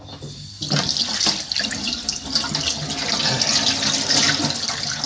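Kitchen tap turned on about a second in, water running and splashing into a stainless steel sink as a fish fillet is rinsed under the stream by hand.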